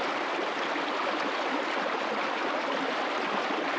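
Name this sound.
stream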